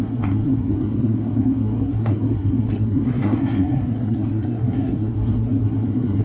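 Steady low machine hum, unchanging throughout, with a few faint clicks and squelches from handling a raw, marinated whole chicken.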